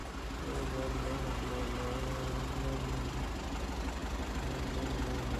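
A vehicle engine idling steadily: a low rumble with an even hum over it.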